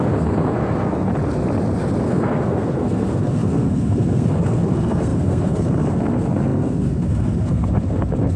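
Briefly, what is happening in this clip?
Water rushing and splashing against the hull of a moving boat, with wind on the microphone, over the steady drone of the boat's Mitsubishi 4DR5 four-cylinder diesel engine.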